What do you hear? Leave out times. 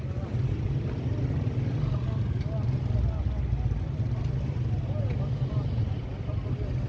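A steady low engine rumble with indistinct voices talking over it.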